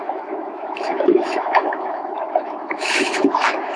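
Rowing shell under way: blades splashing in and out of the water and the oar gear knocking, over a steady wash of water. The knocks and splashes come thicker near the end.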